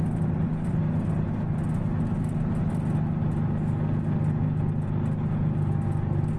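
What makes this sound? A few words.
bus engine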